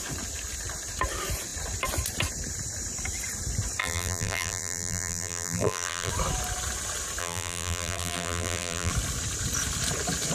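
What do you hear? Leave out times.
Chopped shallots, garlic and tomato tipped off a wooden board into a stone mortar, with a few sharp knocks of knife and stone.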